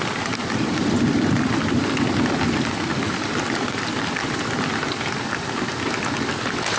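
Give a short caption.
Heavy rain pouring onto a lake surface, a loud dense hiss.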